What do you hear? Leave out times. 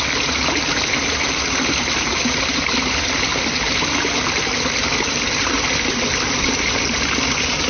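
Steady flowing water, like a running stream.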